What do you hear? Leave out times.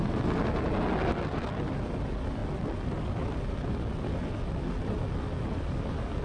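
Motorcycle engine running steadily under way, with wind rushing over the microphone.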